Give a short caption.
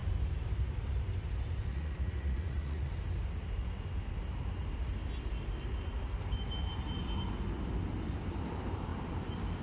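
Airbus A330 twin jet engines at takeoff power: a loud, steady, deep rumble as the airliner rolls down the runway and climbs away, slowly fading.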